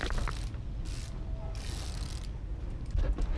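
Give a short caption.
Trials bike being balanced and hopped along a narrow concrete ledge: ratcheting clicks from the rear hub, tyre scuffs and a few sharp knocks, over a steady low rumble.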